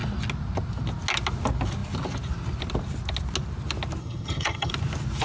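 Screwdriver working at the permanent metal clamp on the N80 EVAP purge valve's hose. There are a few sharp metal clicks, the loudest about one and four seconds in, with softer ticks and light handling noise between them.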